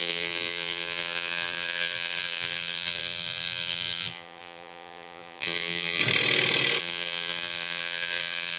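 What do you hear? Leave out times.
Wood lathe running with a steady hum while a scraper cuts across the face of a spinning cross-grain wooden disc.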